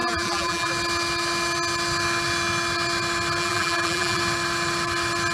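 A wood gasifier's blower, a shop-vac motor and fan, running steadily. There is a high motor whine of several held tones over a rush of air and gas that sounds like a jet engine.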